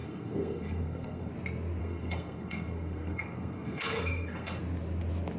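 Irregular sharp clicks and taps, about a dozen, the loudest about three and a half seconds in, some followed by a faint short chirp.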